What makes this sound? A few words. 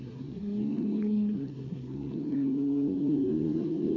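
car engine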